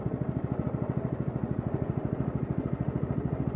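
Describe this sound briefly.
Small engine of a narrow wooden motorboat running steadily under way, a fast, even chugging that holds the same speed throughout.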